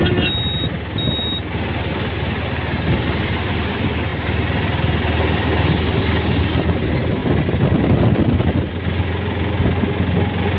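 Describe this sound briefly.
Auto-rickshaw's engine running with road and wind noise while moving, heard from inside the cab.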